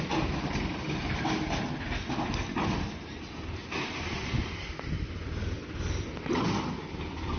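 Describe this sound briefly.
Diesel engines of a Mahindra tractor and a JCB 3DX backhoe loader running steadily while the tractor reverses its trailer, with scattered knocks.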